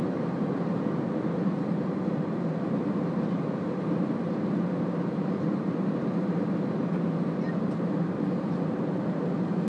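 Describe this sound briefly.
Steady drone of an Airbus A320neo in flight as heard inside the cabin: engine hum and airflow noise with a low steady hum.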